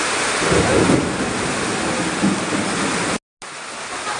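Heavy rain pouring down, a steady dense hiss of rainfall. It cuts out for an instant about three and a half seconds in, then goes on a little quieter.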